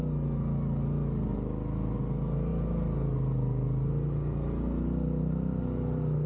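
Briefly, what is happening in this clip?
Polaris RZR side-by-side's turbocharged twin-cylinder engine running at low speed.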